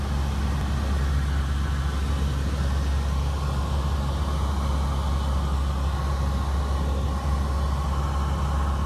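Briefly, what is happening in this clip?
Cessna 182's piston engine and propeller running with a steady low drone, heard from inside the cabin while the plane is on approach to land.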